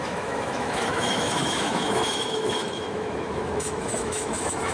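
Siemens-Duewag articulated street tram rolling past on rails with a steady rumble of wheels. A thin, high, steady squeal runs from about a half to two and a half seconds in. A run of sharp clicks follows around three and a half to four and a half seconds in.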